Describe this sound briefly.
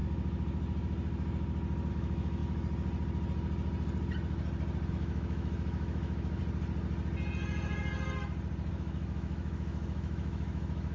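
Metal lathe running with a steady machine hum.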